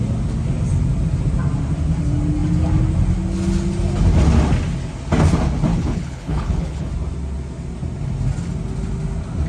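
W8-class tram running along its rails, heard from inside the car: a steady low rumble with the motor whine rising in pitch as it picks up speed, and a loud clunk about five and a half seconds in.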